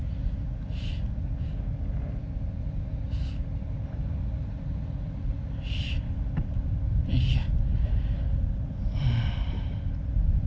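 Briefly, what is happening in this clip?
Steady low rumble, most likely wind buffeting the microphone.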